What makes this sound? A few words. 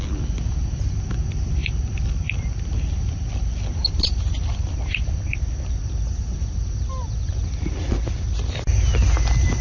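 insects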